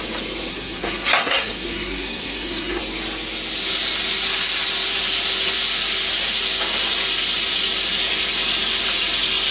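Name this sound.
frying pan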